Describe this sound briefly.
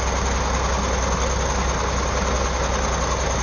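Shantui SD22 crawler bulldozer's diesel engine running steadily under load as it pushes a blade full of dirt.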